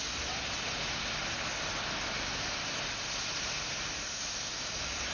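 LMS Black 5 steam locomotive's safety valves blowing off: a steady, loud roar of escaping steam, the sign of the boiler at full working pressure.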